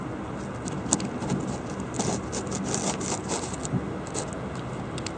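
Fireworks display: scattered sharp pops and crackling from bursting shells and crackle stars, with a denser patch of crackling a little over one and a half seconds in, over steady background noise.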